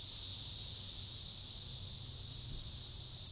Soundscapes > Nature
Mid-afternoon Cicadas, Bernheim Forest, Shepherdsville, Kentucky.